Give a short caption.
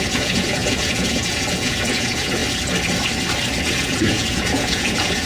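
Steady rushing background noise, even and unbroken.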